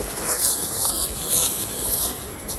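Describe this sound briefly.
Footsteps and rustling in dry grass and fallen leaves.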